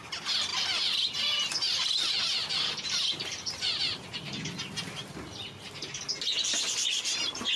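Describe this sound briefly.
Parrot finches calling.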